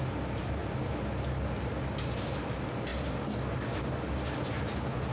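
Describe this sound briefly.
Steady low hum with a few faint clicks and knocks from things being handled.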